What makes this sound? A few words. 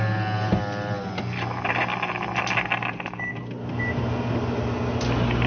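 espresso machine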